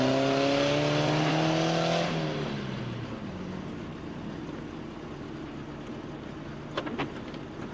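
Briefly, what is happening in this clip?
Off-road vehicle engine revving hard.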